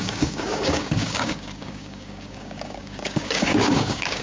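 Cardboard shoebox being handled and moved on a wooden tabletop: rustling, scraping and light knocks, in a burst over the first second or so and again from about three seconds in.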